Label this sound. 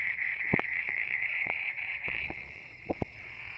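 frogs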